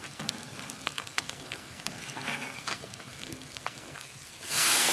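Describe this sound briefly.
Boiled eggs sizzling faintly in oil on a large tawa griddle, with metal spoons scraping and clicking against the griddle as the eggs are turned.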